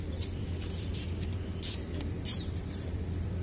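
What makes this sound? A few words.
finch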